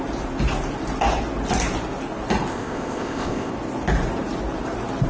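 A spoon clinking and scraping now and then against a glass bowl as chicken pieces are stirred into a thick batter, with a few short knocks at uneven intervals.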